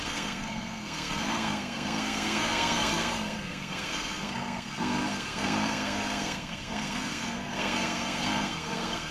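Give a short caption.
Dirt bike engine running while riding, its revs rising and falling with the throttle.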